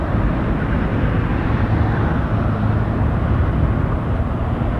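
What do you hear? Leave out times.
Steady city traffic noise from cars passing around a large square.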